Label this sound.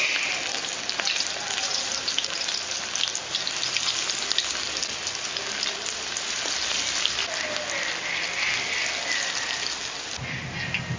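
deep frying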